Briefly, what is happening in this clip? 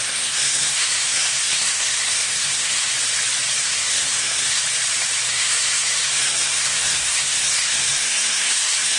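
Battered chicken tenders deep-frying in hot oil in a stainless steel skillet: a steady, even sizzle.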